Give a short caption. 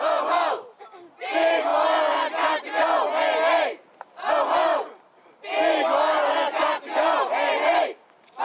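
Crowd of protesters chanting a shouted slogan in unison.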